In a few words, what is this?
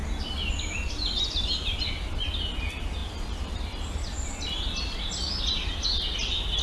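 birds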